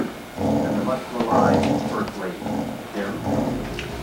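A dog making soft, low whining and grumbling sounds in short bouts, with muffled voices in the background.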